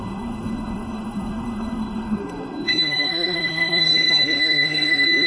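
Orient Power inverter's buzzer giving one long steady beep as it powers up after the power button is pressed. The beep starts about two and a half seconds in, lasts about two and a half seconds and cuts off sharply. Under it is a low hum that steps up in pitch just before the beep.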